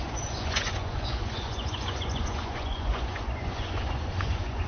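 Wild birds calling: a quick run of five or six high chirps about one and a half seconds in and a few scattered short calls, over a steady low rumble.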